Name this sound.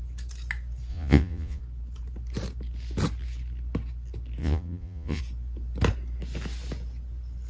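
plastic wrap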